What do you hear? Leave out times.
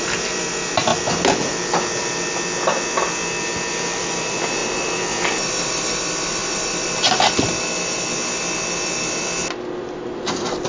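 Long serrated knife slicing chocolate sponge cake layers, with scattered clicks and knocks as the blade and cake meet the steel tray and guide bars.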